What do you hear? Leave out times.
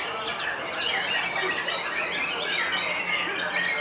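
White-rumped shama singing in quick, varied phrases within a dense, unbroken chorus of many other songbirds calling and singing at once.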